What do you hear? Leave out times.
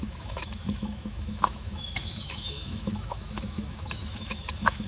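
Scattered light clicks and taps as a baby monkey handles a small milk carton, turning it over in its hands.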